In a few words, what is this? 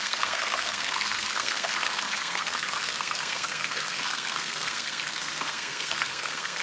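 stream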